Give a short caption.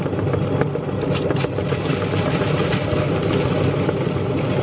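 Belt-driven electric meat grinder running steadily with a humming tone, while crunchy cookies crack and crunch irregularly as the auger grinds them through the cutting plate into crumbs.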